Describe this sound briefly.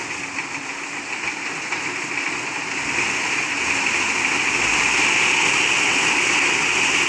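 Diesel engines of a heavy wrecker and a crane truck running steadily while they winch an overturned cargo truck upright.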